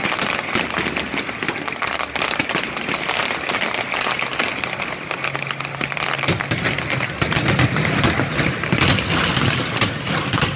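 Fireworks display: a dense, rapid crackle of many aerial shells bursting at once. Heavier low booms join in about six and a half seconds in.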